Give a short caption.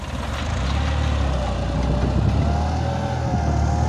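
Farm tractor's diesel engine working a front loader through sand, its revs rising and falling again and again as the bucket pushes and lifts. A wavering whine runs above the engine.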